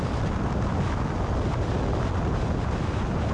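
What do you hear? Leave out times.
Steady wind noise on the camera microphone of a car travelling at highway speed, about 115 to 120 km/h, mixed with tyre and road noise. It is a low, continuous noise with no breaks.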